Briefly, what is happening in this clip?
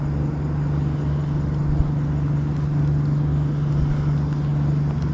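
A boat motor running with a steady, unchanging hum.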